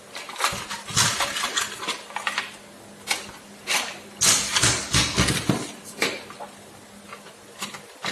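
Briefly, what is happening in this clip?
Handling noise of a rubber tyre and plastic parts being fitted onto a 3D-printed RC tractor's rear wheel hub.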